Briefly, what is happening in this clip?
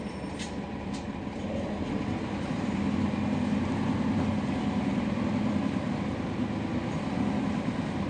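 Cabin sound of a NABI 40-SFW transit bus under way, recorded at the rear.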